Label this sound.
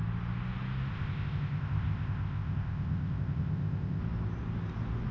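vehicle engine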